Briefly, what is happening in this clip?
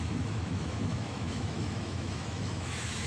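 Passenger carriage rolling slowly into a station with a steady low rumble on the rails.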